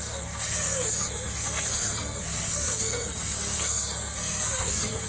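Tractor engine running under a rear-mounted twin-pack bale wrapper whose arm is going round, wrapping film around bales. The sound swells and falls about once a second, with a wavering whine rising and dipping on each turn over a steady low hum and hiss.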